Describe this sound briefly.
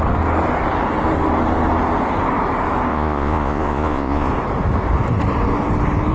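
Street traffic noise: a steady vehicle rumble.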